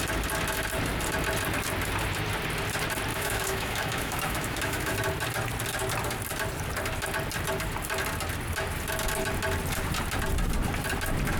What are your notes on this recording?
Snow is melting. Water dripping from the gutter pipe. Few cars passing by through empty street.